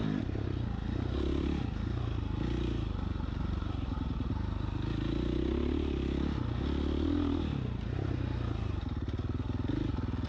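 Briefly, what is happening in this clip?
Single-cylinder four-stroke KTM XC-F dirt bike engine recorded on the bike while riding, with the revs rising and falling over and over as the throttle is worked, and some rattle from the bike.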